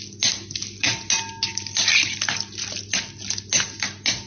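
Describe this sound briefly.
A spoon stirring a thick yogurt mixture in a glass bowl, knocking against the glass with irregular sharp clinks, some of them ringing briefly.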